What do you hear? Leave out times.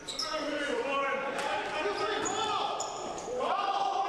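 Basketball game play in a gymnasium: a ball bouncing on the wooden court and off the backboard and rim, sneakers squeaking on the floor, and players calling out, all echoing in the hall.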